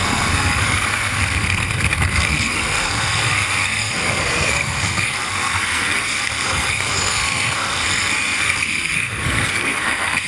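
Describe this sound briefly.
Wind noise rushing over a helmet-mounted camera's microphone during a skydiver's freefall, with heavy low buffeting.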